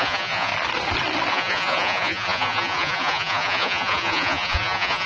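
Light rain falling on the water of a small ditch and the grass along its banks: a steady, even hiss with no let-up.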